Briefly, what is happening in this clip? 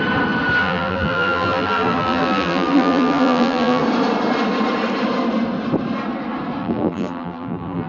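Boeing 737 jet taking off and climbing past.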